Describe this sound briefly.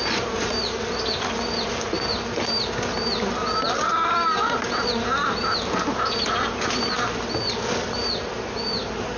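Honey bees buzzing in a steady drone around an opened hive, with a few sharp clicks.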